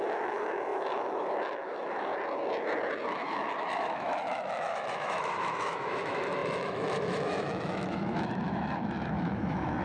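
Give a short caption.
Boeing F/A-18F Super Hornet's twin General Electric F414 turbofan jet engines.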